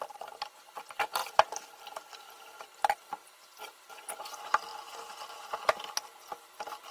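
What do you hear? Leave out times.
Washing up by hand at a stainless steel sink: the tap runs steadily while pots, dishes and utensils clink and knock irregularly.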